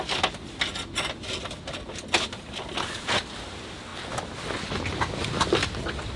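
Tent-pitching and gear-handling noises: a busy, irregular run of clicks, knocks and rustles from poles, fittings and fabric being worked.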